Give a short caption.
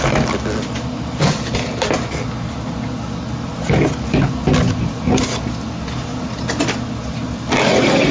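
GoPro Hero 5 retail packaging handled: a cardboard box and a clear plastic display case knocking and tapping in scattered short clicks.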